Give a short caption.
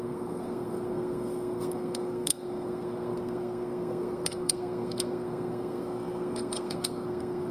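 Scattered light metallic clinks, some in quick pairs, as steel valve crossheads and other parts are handled and set on an ISX cylinder head. A steady hum with one held tone runs underneath.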